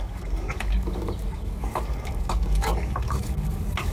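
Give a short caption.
Water sprinkling from a plastic bottle fitted with a watering-rose cap onto compost in small plant pots: a faint patter, with a scatter of light clicks.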